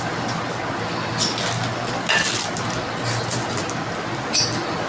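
Small plastic spray bottle being handled and squirted to wet the hands for smoothing clay balls: a few short spritzes, the loudest and sharpest about two seconds in.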